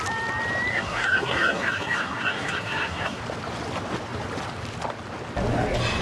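A quick series of short bird calls, with one longer held note early on, over a steady rush of noise; the calls stop about halfway through. Near the end a low steady hum cuts in abruptly.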